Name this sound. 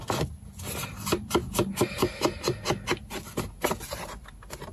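ink applicator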